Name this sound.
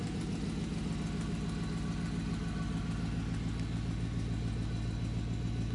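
car engine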